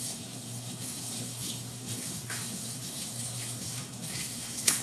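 Water running from a kitchen tap in a steady hiss, over a low steady hum, with a few light knocks and a sharp click shortly before the water stops near the end.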